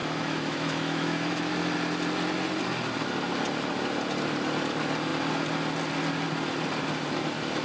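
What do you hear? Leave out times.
1988 Kawasaki Mojave 250 ATV's single-cylinder four-stroke engine running hard under load.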